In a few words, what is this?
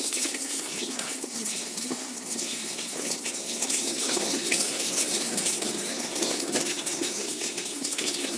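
hose water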